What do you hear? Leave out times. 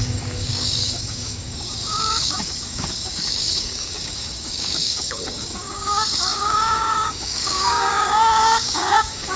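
Chickens clucking and calling in their run.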